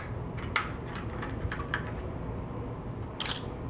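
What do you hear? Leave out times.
Screwdriver and new tension wheel clicking and scraping against a metal screen door frame as the wheel is worked into place. Irregular sharp metallic clicks.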